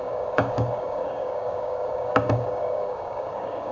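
Steady hiss of band noise from a homemade CW transceiver's receiver, with two sharp clicks, about half a second in and again near two and a half seconds, as its tuning knob is worked.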